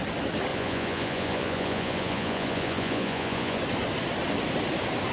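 Creek water flowing over rocks, a steady, even rushing.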